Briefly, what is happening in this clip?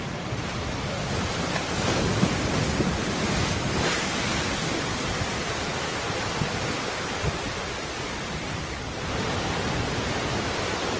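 Heavy storm surf breaking against concrete breakwater blocks below a seawall, a steady rushing wash of foaming water, with strong wind buffeting the microphone. A few brief louder crashes stand out.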